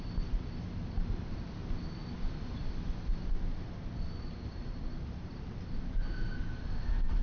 Chambersburg, Trenton, NJ, USA - Night in Trenton
Rainy evening in Trenton, cars driving by
8 October